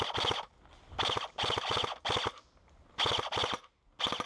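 Scoped airsoft rifle firing on full auto in about six short bursts of rapid clicks, with brief pauses between them.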